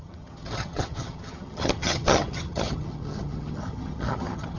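Serrated bread knife sawing through a loaf of spice bun, a series of short back-and-forth scraping strokes, busiest in the first three seconds and lighter toward the end.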